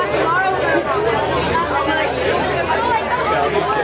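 Crowd chatter: many people talking at once, a steady babble of overlapping voices.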